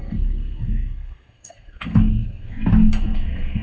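A few sharp clicks over soft low thumps, with a near-silent gap about a third of the way in; the loudest click comes about three seconds in.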